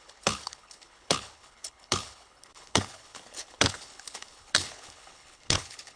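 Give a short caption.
A blade chopping into a tree branch.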